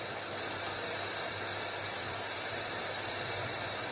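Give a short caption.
Haier 7.5 kg front-loading washing machine running a wool cycle: a steady low hum under a constant hiss.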